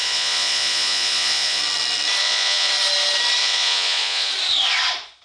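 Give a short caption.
Angle grinder with a flap disc running against the edge of a steel knife blade.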